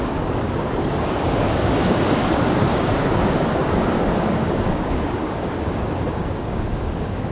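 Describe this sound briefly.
Ocean surf washing against the rocks of a jetty, with wind buffeting the microphone.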